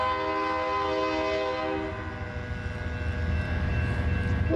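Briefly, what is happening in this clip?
Diesel freight locomotive's multi-note chord horn sounding the grade-crossing pattern.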